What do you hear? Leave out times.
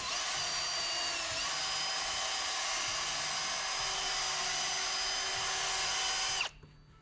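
Cordless drill spinning a hone through a 6 mm valve guide, honing it to final size for the valve stem with another pass because the guide is still too snug. A brief burst comes first.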